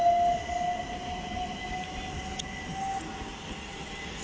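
Southern Class 377 Electrostar electric multiple unit accelerating away, its traction motors giving a steady whine that slowly rises in pitch over a low running rumble. Loudest at the start, then fading a little as it pulls away.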